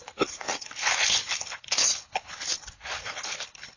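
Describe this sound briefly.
Foil and film layers of an old lithium-ion battery being peeled and torn apart by gloved hands.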